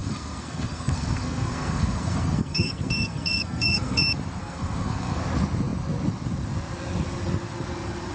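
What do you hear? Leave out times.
F330 quadcopter's motors and propellers whirring in flight.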